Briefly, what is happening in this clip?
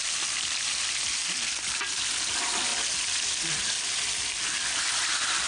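Two whole masala-coated red pomfret sizzling steadily in hot oil in a wide metal pan, with a slotted metal spoon scraping against the pan as the fish are moved.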